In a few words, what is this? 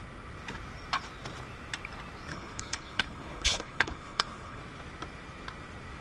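hand tools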